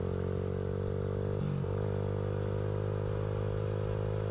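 Engine of a 1938 Chevrolet coupe dirt-track modified race car running steadily under way, with a brief change in the engine note about one and a half seconds in.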